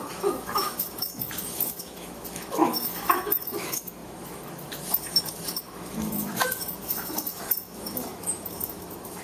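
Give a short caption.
Two Boxer dogs, a puppy and an adult, play-fighting: scattered short dog vocalisations and scuffling.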